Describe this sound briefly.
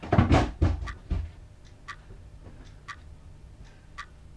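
A clock ticking steadily in an even rhythm.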